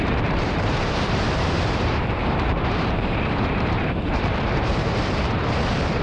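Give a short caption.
Strong wind blasting a GoPro's microphone while kitesurfing at speed, a loud steady rumble, with water rushing under the board.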